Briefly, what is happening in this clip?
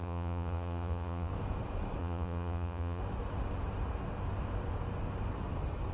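Weight-shift microlight trike's engine and propeller running steadily in cruise flight, mixed with rushing wind on a wing-mounted camera.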